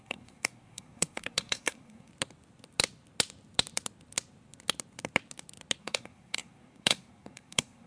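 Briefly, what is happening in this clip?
Open wood fire crackling.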